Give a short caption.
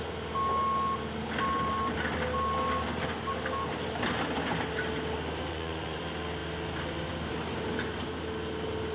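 Bobcat compact track loader's diesel engine running steadily.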